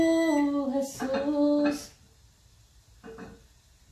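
A woman singing unaccompanied, holding long notes that step down in pitch, then stopping about halfway through.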